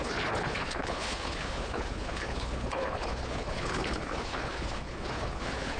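Wind buffeting the microphone at sea: a loud, steady rushing noise with a low rumble underneath and irregular crackles throughout.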